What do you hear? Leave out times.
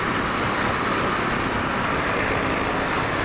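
Riding a KTM Duke 250 motorcycle in city traffic: steady wind and road rush over the bike's microphone with the single-cylinder engine running underneath and other traffic around.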